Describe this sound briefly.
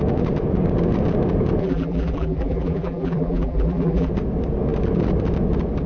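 A bus driving at steady speed, heard from inside the cabin: a constant engine and road rumble with a low hum, and frequent small rattles and clicks.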